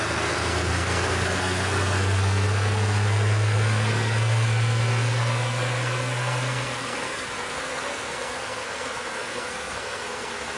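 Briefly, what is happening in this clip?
A Cummins 6BT 5.9-litre straight-six turbodiesel in a 1984 Land Rover One Ten running on a chassis dyno.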